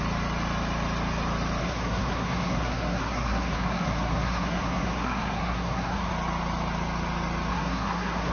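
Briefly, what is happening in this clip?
Chin Shui 8000 W open-frame petrol generator running steadily while powering an inverter arc welder.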